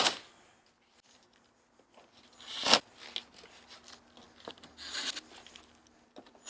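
Hands-on handling sounds around the car's front end: a short hiss at the start, then scattered clicks, knocks and rubbing, the loudest knock about halfway through.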